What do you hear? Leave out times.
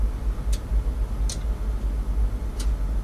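Steady low rumble of a cargo ship underway, heard inside its bridge.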